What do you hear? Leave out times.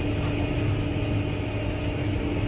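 Heavy diesel engines of earthmoving machines, a crawler bulldozer and a loader, running steadily at idle with an even, unchanging hum.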